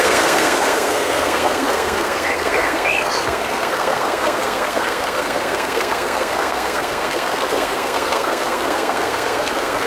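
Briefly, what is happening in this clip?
Fast mountain stream rushing in small cascades between mossy boulders.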